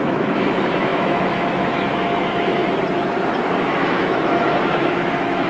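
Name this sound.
freight train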